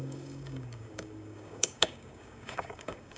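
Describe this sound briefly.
Sharp metallic clicks and knocks from the hands working a Ruger AR-556 rifle's receiver and takedown pin.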